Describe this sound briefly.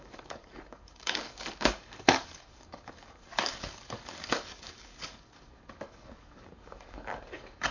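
Plastic shrink-wrap being torn off a trading-card hobby box and crumpled in the hand: irregular crinkling and crackling.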